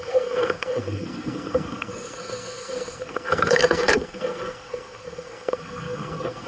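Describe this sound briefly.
Outboard motors of panga fishing boats overhead, heard underwater.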